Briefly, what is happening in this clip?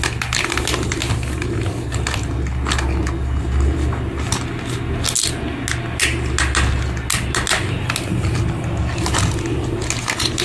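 Irregular small clicks and taps of tweezers and fingers handling a plastic toy housing and its wires, over a low steady hum.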